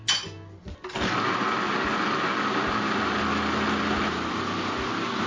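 A few clicks, then a food processor motor starts about a second in and runs steadily, blending a runny strawberry and coconut cream mixture.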